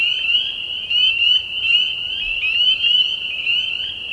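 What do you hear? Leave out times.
Chorus of spring peepers: many frogs calling at once, a dense, unbroken stream of short, high, upward-sliding peeps that overlap into a jingling sound.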